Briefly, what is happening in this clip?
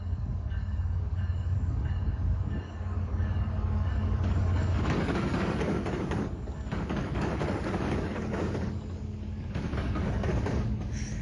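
CN double-stack intermodal freight train: the diesel locomotives' low engine drone builds as they approach.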